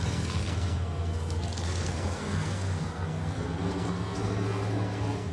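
Monster truck's supercharged V8 engine running as the truck drives and turns, its note rising and falling several times with the throttle.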